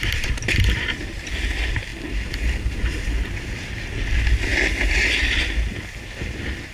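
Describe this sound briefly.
Snowboard sliding and scraping over packed snow, a steady rough hiss.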